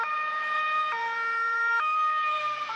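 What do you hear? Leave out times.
Ambulance sirens on an emergency run.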